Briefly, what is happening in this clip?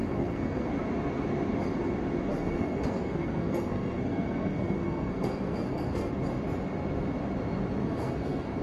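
Vande Bharat Express electric train set rolling slowly past along the platform. It makes a steady loud rumble with a constant hum and a higher whine, and scattered sharp clicks from the running gear.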